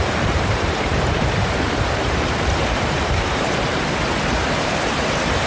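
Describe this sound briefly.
Small waves lapping on a sandy, pebbly shore: a steady wash of water.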